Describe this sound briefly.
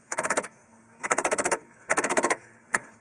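Hand tools working a badly corroded brake caliper pin loose.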